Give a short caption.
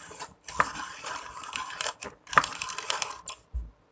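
Hand-cranked plastic pencil sharpener being turned, a rattling, clicking grind of its blades shaving a pencil.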